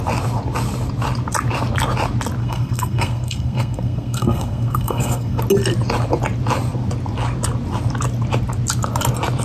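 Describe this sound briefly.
A person chewing crunchy salad leaves close to the microphone.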